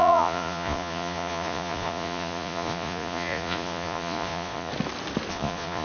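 A single loud shout during a football match in the first half-second, followed by a steady hiss of background noise with a few faint distant shouts and small knocks.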